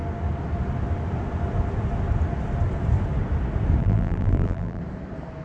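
Low rumble with a faint steady whine over it, swelling to its loudest about four seconds in and then dropping away: a passing vehicle.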